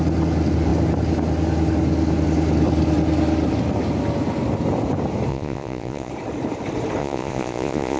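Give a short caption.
Alsthom diesel-electric locomotive No. 4218 working hard under power, a steady deep engine drone heard from the cab window.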